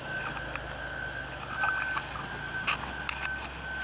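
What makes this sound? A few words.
reversing alarm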